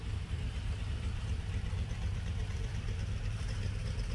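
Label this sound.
car engine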